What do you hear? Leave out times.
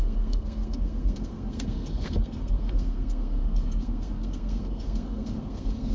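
Car driving on a cleared winter road: a steady low rumble of engine and tyres, with scattered light ticks and clicks.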